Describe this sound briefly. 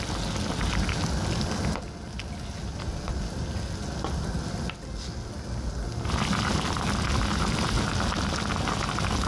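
Spicy soft-tofu stew boiling hard in a pan on the stove, a steady sizzling bubble, with a few knocks and scrapes of a wooden spatula in the pot.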